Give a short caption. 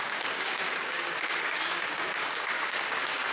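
Audience applauding steadily, a dense, sustained clapping from a large seated crowd at the close of a live choral performance.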